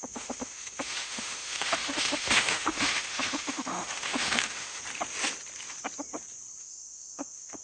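Roosters clucking with a scuffle and rustling of dry leaves, loudest between about one and a half and five and a half seconds in, as a held decoy cock and a wild red junglefowl cock face each other. A steady high insect buzz runs underneath.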